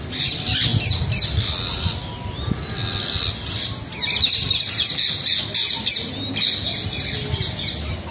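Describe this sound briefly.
Birds mobbing a land monitor on a coconut tree.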